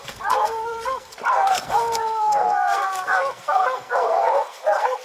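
A pack of bear hounds baying, several dogs' long drawn-out bawls and shorter barks overlapping one another: the sound of hounds that have a black bear bayed on the ground.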